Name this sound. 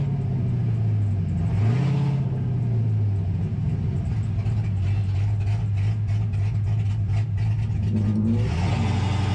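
car engine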